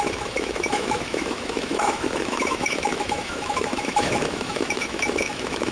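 Lambs and goats feeding at a metal feeder: a steady patter of small clicks and clinks as they push at the feeder and eat grain, with one sharp knock about one and a half seconds in.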